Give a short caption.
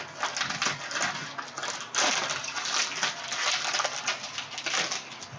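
Crinkling and tearing of the cellophane wrapper of a Panini Prizm basketball cello pack as it is ripped open by hand: a dense, irregular run of sharp crackles.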